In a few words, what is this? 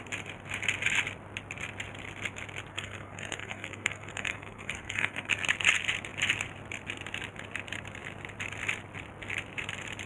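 handling noise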